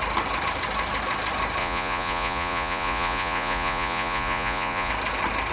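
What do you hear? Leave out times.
Nuffield tractor engine running steadily at low idle.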